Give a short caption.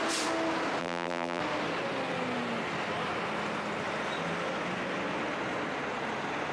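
A convoy of American semi trucks (Volvo VNL, Freightliner Coronado, Kenworth W900) driving past one after another, their diesel engines rising and falling in pitch as they pull through.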